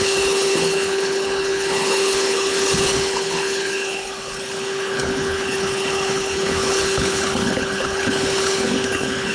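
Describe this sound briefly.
Holife handheld cordless vacuum cleaner (90 W motor) running with a steady motor tone over the rush of air as it sucks up wood chips, ash and small sticks.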